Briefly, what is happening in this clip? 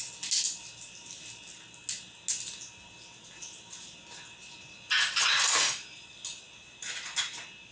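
Kitchen clatter from dishes and utensils being handled: scattered light clinks and knocks.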